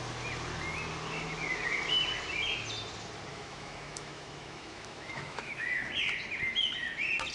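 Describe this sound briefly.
A car passes slowly along a snow-covered street.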